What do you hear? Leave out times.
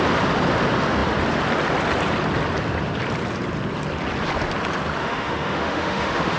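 Sea waves washing against the rocky shore, swelling and easing in slow surges.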